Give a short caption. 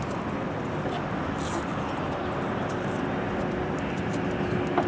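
A distant engine drone that slowly grows louder.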